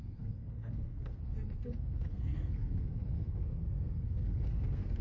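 Car tyre and road rumble heard inside the cabin, a low rumble growing louder, as the car drives over an uneven, ice-covered road surface that makes it shake.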